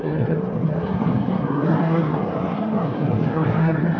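A pack of small four-cylinder short-track race cars running together at low speed in formation, engines droning steadily, with some cars revving up in pitch about halfway through and again near the end.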